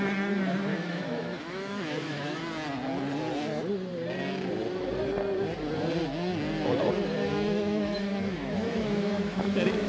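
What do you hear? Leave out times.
Several 85cc two-stroke motocross bikes revving hard, their engine notes rising and falling as they race past, over a steady low hum.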